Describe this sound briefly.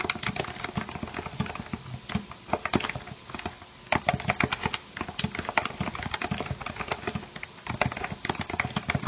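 Continuous typing on a Happy Hacking Keyboard Professional with 45 g Topre switches lubed with Krytox 103: a quick, uneven stream of key presses.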